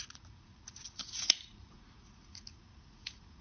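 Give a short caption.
Masking tape being peeled off a hard plastic toploader.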